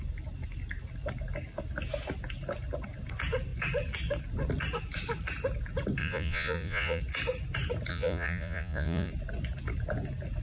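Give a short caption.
Grey cat suckling milk from a small feeding bottle.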